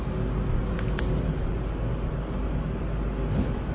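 Dover hydraulic elevator car in travel, giving a steady low rumble and hum, with a single sharp click about a second in.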